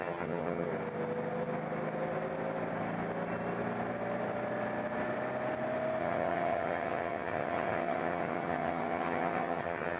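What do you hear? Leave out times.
Turbocharged VW Beetle engine pulling hard on track.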